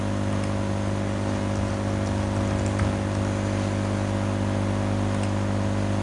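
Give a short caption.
Steady low electrical hum, with a few faint clicks from computer use scattered through it.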